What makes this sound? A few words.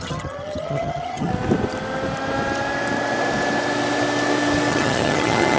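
motorboat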